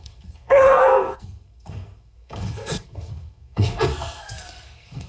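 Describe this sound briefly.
A dog barking.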